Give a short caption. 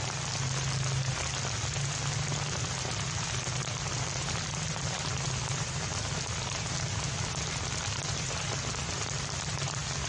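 A steady, even hiss like rain falling on a surface, with a low hum beneath it; it neither changes nor pauses.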